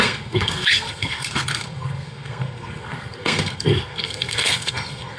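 A bolo knife chopping into coconut husks and shells: a handful of sharp, separate strikes a second or more apart as the nuts are split open for copra, with a short high squeak about half a second in.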